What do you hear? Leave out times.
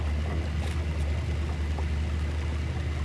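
Small boat's outboard motor running steadily under way, a constant low hum with a hiss of water and air over it.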